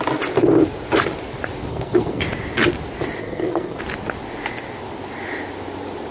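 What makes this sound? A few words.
insect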